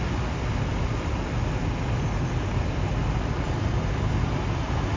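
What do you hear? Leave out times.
Steady road and wind noise of a moving car, a deep even rush.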